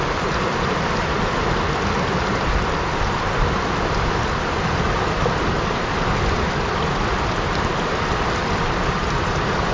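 River water rushing steadily over rapids and swirling through a pool, an even unbroken noise with a low rumble underneath.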